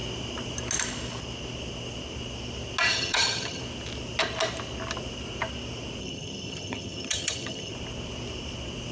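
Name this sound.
torque wrench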